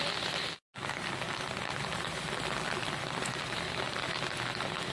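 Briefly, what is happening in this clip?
Rain falling on a wet road: a steady hiss with scattered drop splashes.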